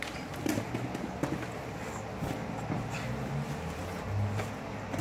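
Grappling bodies scuffling and shifting on vinyl gym mats and against a padded wall, with a few short, sharp knocks and slaps, over a steady low hum.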